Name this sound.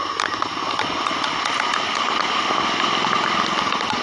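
floodwater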